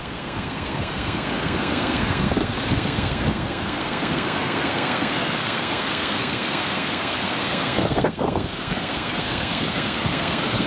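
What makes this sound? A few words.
stream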